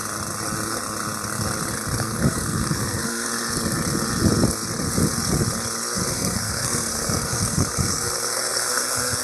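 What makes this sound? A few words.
RC helicopter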